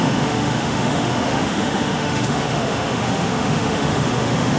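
2004 Dodge Neon four-cylinder engine idling steadily, with the plug wire on cylinder two shorted out to cause an ignition misfire.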